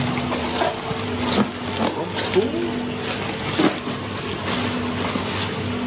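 Plastic bags crinkling and rustling as bagged corals are handled in a plastic-lined foam shipping box, with a couple of sharper crackles, one about one and a half seconds in and a louder one about three and a half seconds in.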